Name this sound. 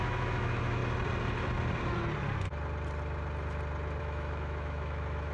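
tractor engine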